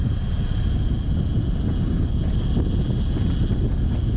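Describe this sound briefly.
Steady wind rushing over the microphone of a moving bike, a loud low buffeting with a faint steady high whine above it.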